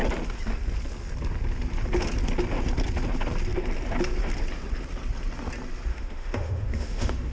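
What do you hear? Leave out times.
On-board sound of a Giant Reign full-suspension enduro mountain bike descending a steep, stony dirt trail: tyres crunching over loose rock, and the chain and frame rattling with many short knocks.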